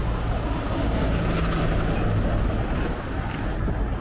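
Street traffic: a steady low rumble of road vehicles, swelling about a second in as one passes close, then easing off.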